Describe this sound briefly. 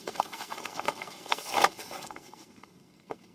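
Rustling and crunching of a person crawling over dirt, debris and crumpled insulation backing in a crawlspace.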